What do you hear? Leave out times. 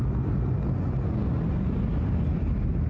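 Fighter jet's engines, a loud deep rumble heard through the terminal's glass wall.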